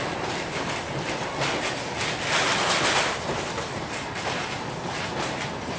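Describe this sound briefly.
Heard from inside a 1906 John Stephenson-built wooden streetcar as it runs along the track: a steady running noise of the wheels on the rails, with many small knocks and rattles from the car throughout.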